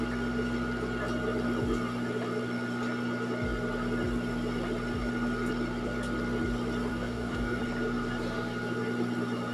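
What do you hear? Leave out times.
Industrial sewing machine's motor humming steadily, left running while the needle stands still.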